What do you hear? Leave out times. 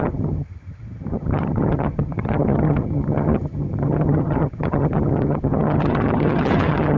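Strong gusty wind buffeting the phone's microphone, rumbling in uneven gusts.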